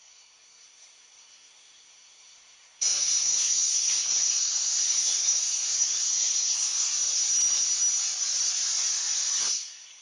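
Cutting saw of a sandwich panel line cutting through a rock wool sandwich panel: a loud, steady grinding noise with a high whine that starts abruptly about three seconds in and cuts off about nine and a half seconds in.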